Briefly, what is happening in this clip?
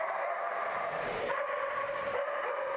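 A group of excited dogs yipping and whining almost without a break, with the occasional bark, in a tiled playroom.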